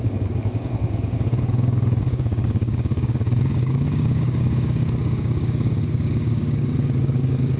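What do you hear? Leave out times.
Honda Rancher 420 ATV's single-cylinder four-stroke engine running at trail speed.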